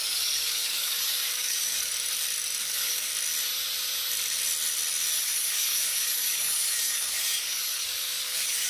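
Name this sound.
angle grinder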